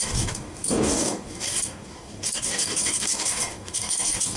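Tender banana stem being sliced against an upright aruvamanai blade by hand: a run of short, crisp cutting clicks, with metal bangles clinking as the hands work, and a duller thud about a second in.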